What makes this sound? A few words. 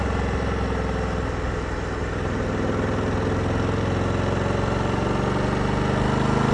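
motorcycle engine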